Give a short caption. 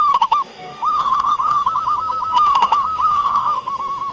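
Zebra dove cooing.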